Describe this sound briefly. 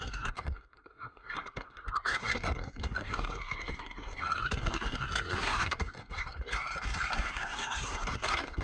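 Electric RC buggy running flat out on wet sand and gravel: the motor and drivetrain whine rises and falls with the throttle over a rough rumble of the tyres and chassis.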